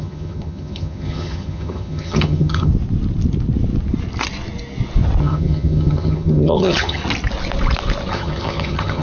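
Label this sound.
fishing tackle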